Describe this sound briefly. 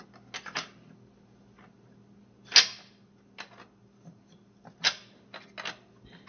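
Scattered metallic clicks and clinks of steel transmission parts being handled as the 2-4 band is worked into a 4L60E case around the input drum, with a faint steady hum underneath.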